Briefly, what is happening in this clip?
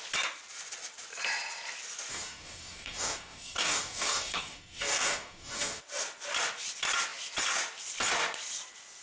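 Irregular scraping and knocking of a chimney inspection camera and its push cable rubbing against the walls of a sooted metal stove flue as it is fed down.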